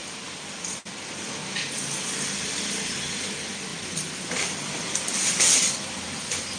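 Garlic bulbs handled and shifted about in a plastic basket: their papery skins rustle and they click against each other, with a louder rustle about five seconds in. A steady low drone, like traffic, runs underneath.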